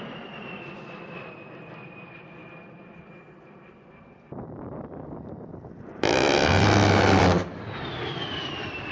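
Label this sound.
gatling cannon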